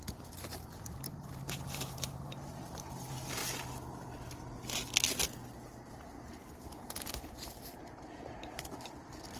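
A steady low hum from distant road traffic, starting about half a second in and fading out past the middle, under scattered crackles and scrapes of footsteps and brush on a dry dirt trail.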